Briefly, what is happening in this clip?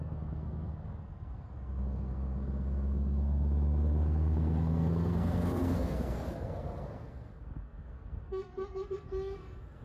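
Lorries sounding multi-note air horns as they pull past.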